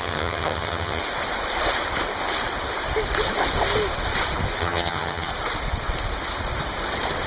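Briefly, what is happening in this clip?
River water rushing and splashing around a kayak's bow as it runs a shallow white-water rapid: a steady rush of water noise.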